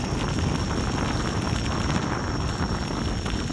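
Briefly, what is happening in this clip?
Wind buffeting a low-mounted microphone and the tyre rumbling on the path as a Gotway MSuper3 electric unicycle rolls along at cruising speed, with a faint steady high whine above the rush.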